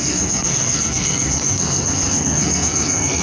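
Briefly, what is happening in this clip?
An insect's high-pitched trill, steady and finely pulsed, holding one pitch.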